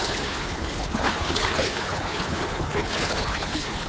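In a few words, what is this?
sea waves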